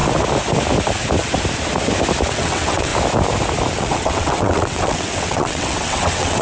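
Wind buffeting the microphone over surf washing against the boulders of a rock breakwater, in short, uneven rushes.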